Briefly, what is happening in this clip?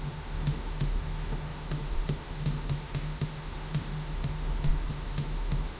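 Irregular light clicks and taps of a stylus on a tablet screen as numbers are handwritten, with a few louder knocks now and then. A steady low electrical hum with a faint high tone runs underneath.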